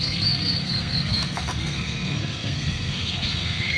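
A noisy chorus of many birds in the trees, with squealing chirps throughout, a quick run of repeated high notes about half a second in, and rising calls near the end.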